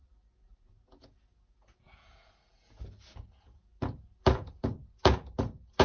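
Plastic hammer tapping a pin in to fix a model railway turnout: a brief rustle, then a quick series of about eight sharp knocks, the loudest near the end.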